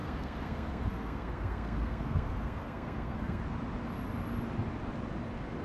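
Steady low rumble and hiss of railway station background noise as an ÖBB electric multiple unit approaches slowly in the distance, with a faint steady hum.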